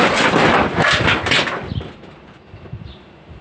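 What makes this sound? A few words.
footsteps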